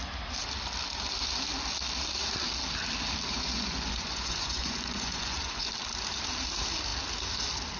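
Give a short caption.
Dry fallen leaves crackling and rustling under the tyres of a Traxxas TRX-4 G500 scale RC crawler as it creeps over the forest floor, its electric motor faintly whining up and down.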